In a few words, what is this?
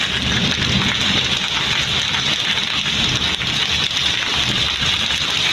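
rain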